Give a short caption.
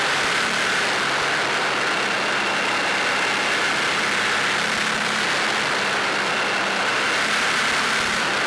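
Steady wind rush and road noise on a Suzuki V-Strom 1000 riding at about 110–120 km/h, with the bike's V-twin engine running at steady cruising revs underneath.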